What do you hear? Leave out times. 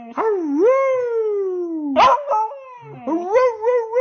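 Beagle puppy howling.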